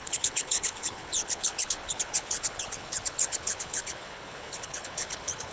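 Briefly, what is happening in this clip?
A New Zealand fantail calling in rapid, sharp, high-pitched chips, answering the clicking of a bow release aid.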